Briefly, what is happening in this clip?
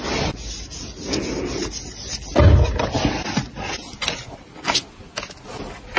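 Cling film and cloth tape around a lipstick bullet being cut and peeled off, heard as rustling, tearing and small clicks in scattered bursts.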